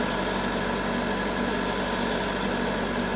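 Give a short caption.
Large band sawmill running steadily, its blade cutting lengthwise through a river-recovered sinker cypress log: a constant machine drone with fixed tones over the hiss of the cut.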